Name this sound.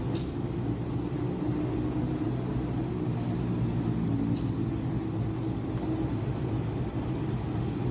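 locomotive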